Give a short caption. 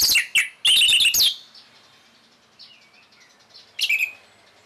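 Orange-headed thrush singing.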